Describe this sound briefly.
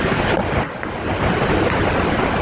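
Wood glue squeezed from a plastic bottle along a pine frame, in several short bursts of noise. Later, small wooden blocks are set down onto the glued wood with a few light knocks.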